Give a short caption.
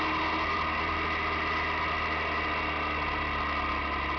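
Motorcycle engine running under way.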